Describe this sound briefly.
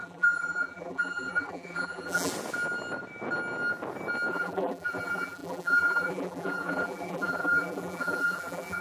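Heavy tanker truck's diesel engine running as the truck moves off.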